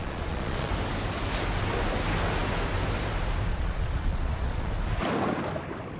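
Ocean waves and wind, a steady rushing wash of sea noise that swells and eases.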